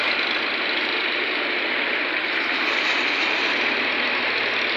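Diesel tractor engines idling in a line of waiting tractors: a steady, even engine noise with no breaks.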